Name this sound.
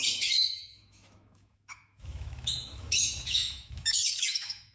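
lovebird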